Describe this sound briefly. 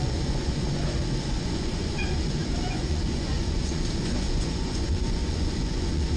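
Commuter train's bilevel Gallery IV trailer car running along the line, heard from inside, with a steady low rumble of wheels on rail.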